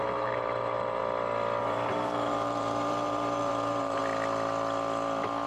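Small Mercury outboard motor running at a steady speed under way.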